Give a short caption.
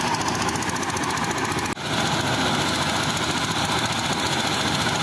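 Engine-driven mobile corn sheller running steadily while shelling corn, a loud dense mechanical drone.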